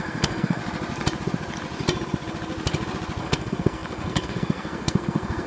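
The small gasoline engine of a Hudson walk-along portable bandsaw mill idling quietly with the blade not yet engaged, with a sharp click about every second.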